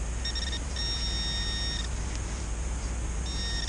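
Metal detector beeping on a buried piece of aluminum: a short beep, a longer beep of about a second, then another short beep near the end, all at one steady pitch.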